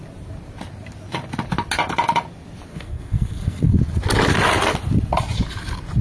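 Cookware being handled: a few light clinks and knocks, then low thuds and a short scraping rush about three and a half seconds in.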